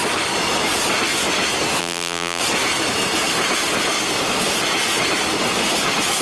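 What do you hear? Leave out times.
Loaded container freight wagons rolling past, their wheels clattering steadily over the rail joints.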